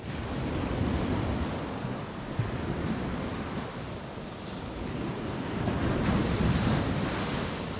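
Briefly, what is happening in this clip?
Sea surf breaking on the beach.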